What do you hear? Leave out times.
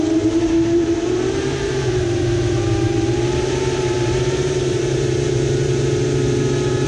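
Brushless motors and 7-inch propellers of an FPV quadcopter (Brotherhobby Avenger 2806.5 1300kv) whining in flight, heard from on board with a rush of prop wash.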